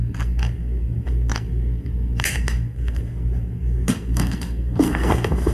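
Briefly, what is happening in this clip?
Small plastic clicks and taps as a mobile phone's case and battery cover are handled.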